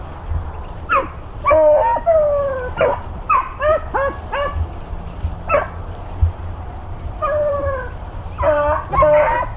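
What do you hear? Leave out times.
Several beagles baying and yelping in full cry on a cottontail rabbit's scent: many short, pitch-bending calls, overlapping and repeated without let-up.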